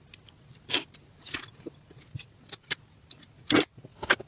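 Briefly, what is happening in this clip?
Small plastic Lego bricks clicking and rattling as they are handled and pressed together, in scattered short clicks with quiet pauses between.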